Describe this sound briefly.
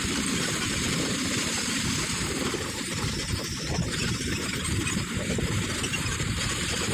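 A vehicle horn beeps several times.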